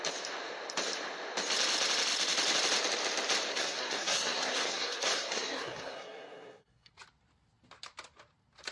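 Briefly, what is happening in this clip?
Automatic gunfire in long continuous bursts.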